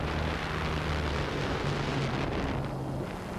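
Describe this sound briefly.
DJI Phantom 2 quadcopter's motors and propellers humming, heard through the on-board camera's microphone under heavy wind noise.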